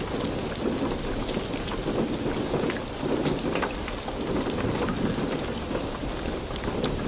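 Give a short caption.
Steady heavy rain falling, with many sharp drop hits close by.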